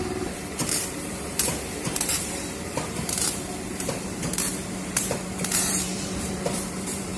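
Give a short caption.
Engine of an engine-coupled generator set running steadily.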